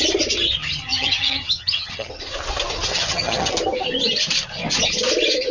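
Domestic pigeons cooing several times, with wing flutters and water splashing as the birds bathe in shallow basins.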